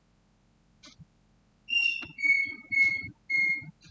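Four clear whistled notes, the first higher and slightly falling, the other three lower and level, each about half a second long. A faint click comes about a second in, before the notes.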